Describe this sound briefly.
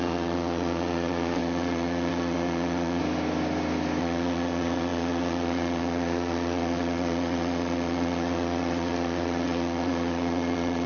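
Kubota BX23S compact tractor's three-cylinder diesel engine running at a steady, unchanging speed while the front loader and grapple work brush.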